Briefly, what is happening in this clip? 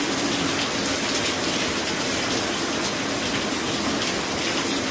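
Heavy rain pouring down steadily onto flooded ground.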